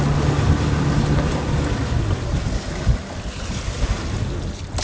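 Boat's outboard motor running with a steady low hum, fading about halfway through, under wind noise on the microphone.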